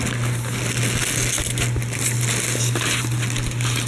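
Paper and packaging crinkling and rustling as hands rummage in a gift box lined with tissue paper and handle a blush palette, loudest a little over a second in. A steady low hum runs underneath.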